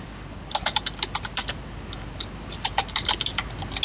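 Typing on a computer keyboard: a run of irregular key clicks that starts about a second in.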